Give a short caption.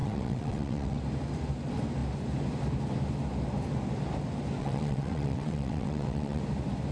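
Interior running noise of a Kashima Rinkai Railway diesel railcar travelling at steady speed: a constant low engine drone over the rolling noise of the wheels on the rails, with no change in speed.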